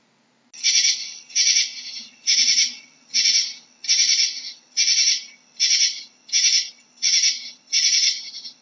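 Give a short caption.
Katydid stridulating.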